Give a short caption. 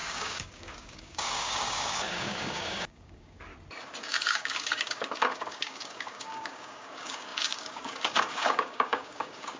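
Cooking at a pot.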